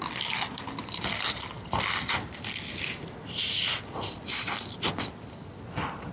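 Biting into and chewing a fried chicken leg on a flatbread, close to the microphone: irregular crunches of the crisp fried coating mixed with wet chewing.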